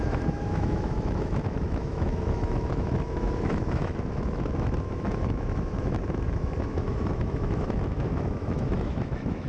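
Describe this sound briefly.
Onboard sound of a racing kart's Briggs & Stratton LO206 four-stroke engine at race pace, its pitch climbing slowly as it accelerates and dropping back as the driver lifts for corners, several times over. Heavy wind and rumble noise on the onboard microphone runs underneath.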